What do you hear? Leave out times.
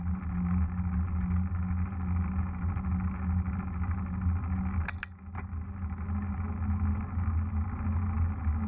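Mountain bike rolling on asphalt: a loud steady drone of tyre hum and wind rumble on the microphone.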